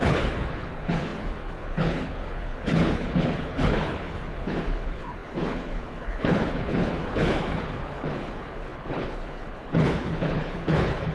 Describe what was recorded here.
Firefighters_music_band, drums, water, river, Arcos_de_Valdevez